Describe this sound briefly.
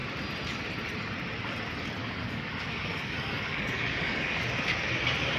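Steady rushing of wind and street traffic heard from a moving bicycle.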